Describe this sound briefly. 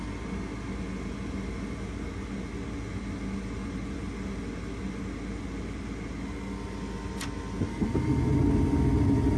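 2007 Heil gas furnace starting up: the draft inducer fan runs steadily with a thin whine while the hot surface igniter glows.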